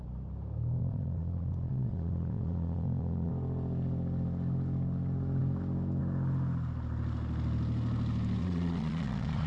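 Nissan Frontier pickup truck driving off-road, its engine running at a fairly steady pitch. From about six and a half seconds in, a rushing noise builds over it, then cuts off abruptly near the end.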